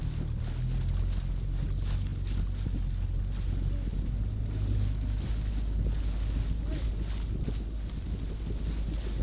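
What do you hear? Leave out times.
A small boat's outboard motor running steadily at low pitch, with wind buffeting the microphone and water rushing past the hull.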